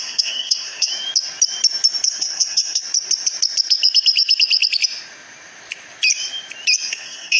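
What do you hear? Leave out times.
Masked lovebird (blue mutation) calling.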